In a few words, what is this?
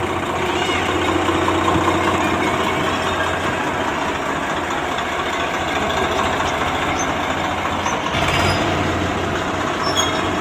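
tractor engine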